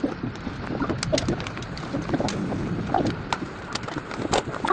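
Cardboard shipping box being handled and its tape cut open with a utility knife: irregular taps, clicks and scrapes.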